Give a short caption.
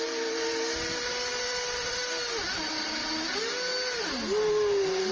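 Several small two-stroke glow engines of FSR-V 3.5 radio-controlled racing boats running at once in a high, buzzing whine. Their pitch holds.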